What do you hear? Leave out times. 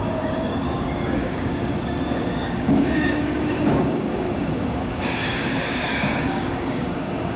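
JR 383 series electric limited express train rolling slowly into the platform as it arrives, with a steady rumble and hum.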